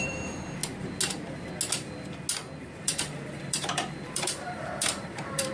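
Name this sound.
ratchet wrench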